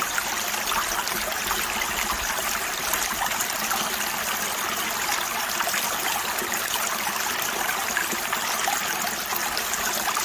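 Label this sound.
sluice box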